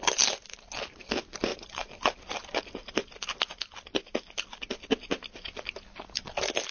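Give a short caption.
Crispy deep-fried samosas being bitten and chewed close to the microphone: a dense run of crackly crunches, played back at double speed.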